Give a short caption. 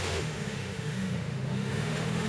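ATV engines revving hard and changing pitch as the quads churn through deep mud and water, with a steady rush of spray and sloshing mud.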